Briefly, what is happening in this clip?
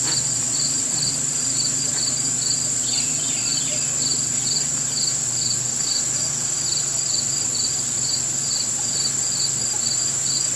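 Crickets and other insects chirping steadily.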